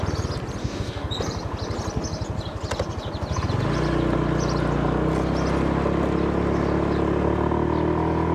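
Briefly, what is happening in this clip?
Motor scooter engine running on the move, with wind and road noise.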